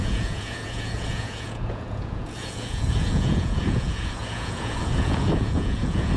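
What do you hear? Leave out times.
Bicycle freehub ticking rapidly as the rider coasts, in two stretches, over a steady rumble of wind on the microphone and tyres on concrete.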